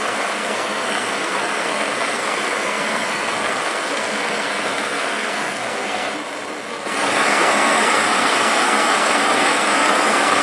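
Handheld butane torch burning with a steady hiss as it heats the nail of a dab rig. The hiss drops away briefly about six seconds in, then comes back louder.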